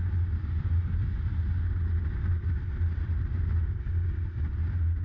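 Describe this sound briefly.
Boat's outboard motor running at speed, a steady low hum under the rush of water along the hull and wake.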